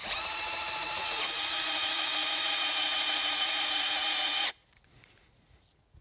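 Cordless drill turning a long auger bit as it bores into a living tree trunk, cutting the hole for a treehouse attachment bolt. The motor whine starts just after the beginning, holds steady with a slight shift in pitch after about a second, and cuts off sharply about three-quarters of the way through.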